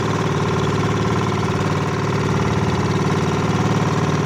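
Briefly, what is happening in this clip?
A boat's engine running steadily at a constant speed, with no change in pitch or level.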